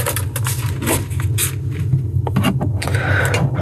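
Cardboard mailer box being opened by hand: a few faint scrapes and rustles of cardboard, with a rougher rustle near the end.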